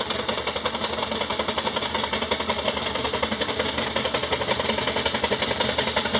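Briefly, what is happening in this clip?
Two 6-inch-scale Little Samson miniature steam traction engines working under load, towing a 3-ton Burrell, with rapid exhaust beats and steam hiss that grow steadily louder as they approach.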